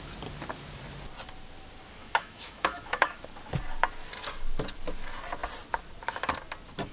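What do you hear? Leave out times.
A scattered series of knocks, taps and scrapes from hand work.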